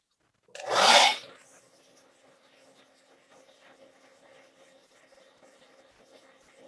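An electric blow dryer switched on about half a second in, loud for under a second, then running steadily and faintly with a low hum, drying wet acrylic paint on canvas.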